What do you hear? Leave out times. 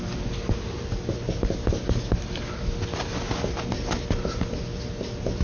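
Writing on a board during a lecture.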